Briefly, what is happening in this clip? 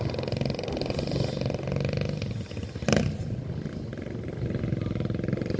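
Motocross dirt bike engines revving and running at a distance as riders circuit the track, over a steady low rumble, with a few sharp knocks.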